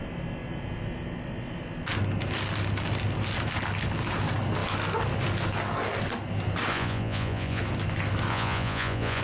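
Plastic cling film and baking paper crinkling and crackling as hands wrap and smooth them over an unbaked pizza, starting about one and a half seconds in with many sharp crackles, then cutting off abruptly near the end.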